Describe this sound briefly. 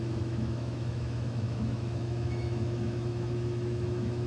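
Samsung front-load washing machine running with a steady low hum and a steady tone over it.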